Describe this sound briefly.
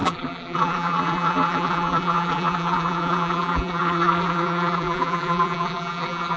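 Go-kart engine running on track, its pitch repeatedly rising and falling as the revs change, with a few sharp knocks and rattles scattered through.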